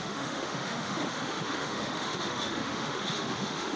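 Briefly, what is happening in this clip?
Boeing 737-800's CFM56-7B turbofan engines at takeoff thrust through the takeoff roll and liftoff: a loud, steady, even roar.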